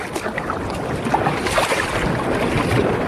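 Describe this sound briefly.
Choppy sea water splashing and rushing along a sea kayak's hull, with wind buffeting the microphone. It grows loudest as the kayak runs in among breaking surf near the shore.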